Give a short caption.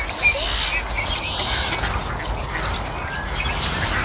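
A mixed flock of ducks on the water, mallards and pintails among them, calling: many short, scattered quacks and chirps over a steady low rumble.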